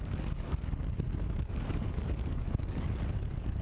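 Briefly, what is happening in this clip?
Honda CB500X motorcycle cruising steadily at road speed: a loud, even rush of wind over the on-bike camera's microphone, mixed with engine and tyre noise.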